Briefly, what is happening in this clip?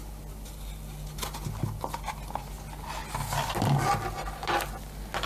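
Old leather camera case and a metal rangefinder camera handled by hand.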